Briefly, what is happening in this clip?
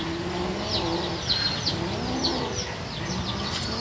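Chickens clucking in short repeated low notes.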